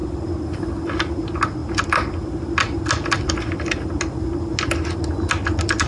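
Irregular small plastic and metal clicks as a lock and key are fitted by hand into a Rockymounts Tomahawk roof bike rack, with a louder click about two seconds in and another near the end.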